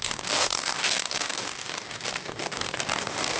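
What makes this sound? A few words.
plastic bag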